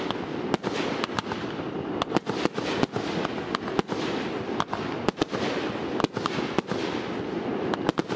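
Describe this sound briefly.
A fireworks show with firework cakes and aerial shells going off in quick succession.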